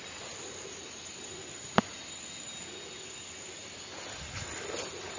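Insects trilling in a high, steady tone that comes and goes, faint throughout, with one sharp click about one and a half seconds in.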